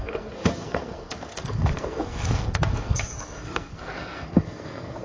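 Irregular knocks, scrapes and rustling of someone working their way through a cramped entrance, with a short high chirp about three seconds in.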